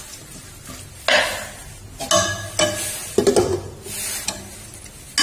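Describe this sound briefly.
Spoon stirring and scraping against the side of a metal pot while mixing raw marinated pork belly.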